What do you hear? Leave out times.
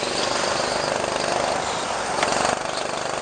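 Go-kart engine heard from on board during a lap: its pitch climbs steadily as it accelerates and drops sharply each time the throttle is lifted for a corner, several times over.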